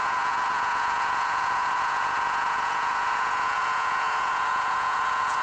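Playback of a badly damaged VHS tape through the TV: a steady, loud buzzing hiss with a held mid-pitched tone, with no program sound coming through.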